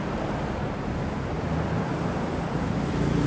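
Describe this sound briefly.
Road traffic going by: a steady rumble of motor vehicles with engine notes rising and falling.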